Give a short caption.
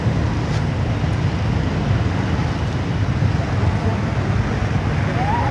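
Wind rumbling steadily on the microphone.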